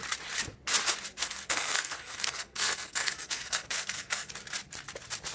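Aluminium foil crinkling and rustling as hands press and smooth it over a baking tray, in irregular scratchy bursts that thin out near the end.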